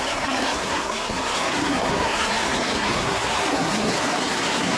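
Rushing river water: a steady, even rush of current running past.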